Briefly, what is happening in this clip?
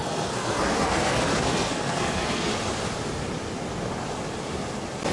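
Sea surf breaking and washing up a sandy beach in a rough sea, a steady rushing wash.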